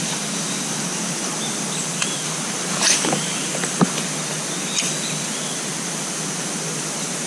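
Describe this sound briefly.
Kayak fishing on a marsh.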